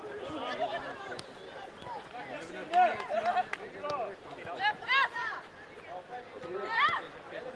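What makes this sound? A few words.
shouting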